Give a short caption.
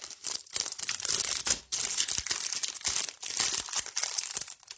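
Wrappers of trading-card packs crinkling and tearing as they are ripped open and handled: a dense, crackly rustle with a couple of brief pauses.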